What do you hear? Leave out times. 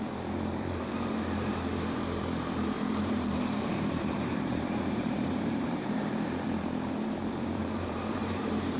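Several quarter midget race cars' small single-cylinder engines running at racing speed on the track together, a steady buzzing drone whose pitch wavers slightly as the cars go around.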